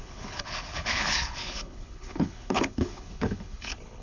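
Cardboard box lid sliding off with a rubbing, scraping noise, followed by several sharp knocks and taps as the cardboard packaging inside is handled.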